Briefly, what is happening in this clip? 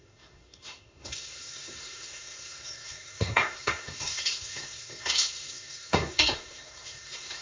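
Kitchen tap running into a sink while a loaf pan is washed by hand.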